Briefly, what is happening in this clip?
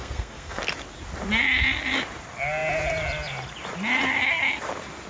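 Sheep bleating, about four wavering calls.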